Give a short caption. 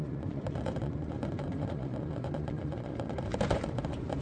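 Detroit Diesel Series 60 diesel engine of a 2002 MCI D4500 coach, heard from inside the cabin as the bus drives.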